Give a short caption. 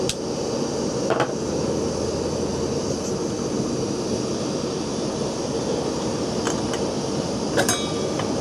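Campingaz cartridge stove's gas burner hissing steadily under a pot of water that is heating toward the boil.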